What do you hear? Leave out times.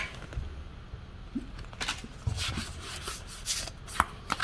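Pokémon trading cards being handled and slid from an opened booster pack: faint, scattered light clicks and rustles of card stock.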